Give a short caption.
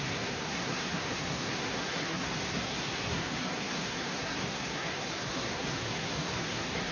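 Torrential rain pouring down in a steady, even hiss.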